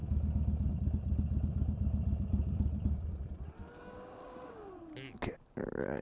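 2005 Buell XB9R Firebolt's V-twin idling, then shut off about three seconds in. Afterwards a falling whine, then a few sharp clicks and knocks.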